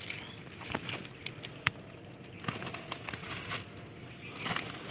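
Rustling and crackling of a cast net being pulled and untangled by hand over dry grass, with irregular small clicks and taps, one sharp click about two seconds in and a louder rustle near the end.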